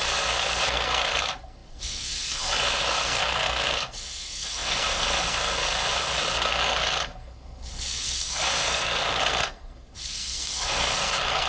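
Gravity-feed airbrush hissing as it sprays paint onto paper, its air cutting off briefly four times as the trigger is released and pressed again in trigger-control practice. A low steady hum runs underneath.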